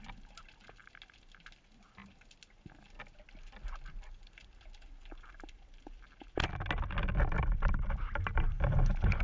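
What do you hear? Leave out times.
Underwater sound picked up through a camera's waterproof housing.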